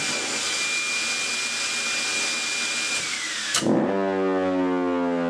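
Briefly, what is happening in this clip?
Pneumatic tube system blower blowing air through a Thunderbolt-style siren, a loud rough rush with a steady high whine.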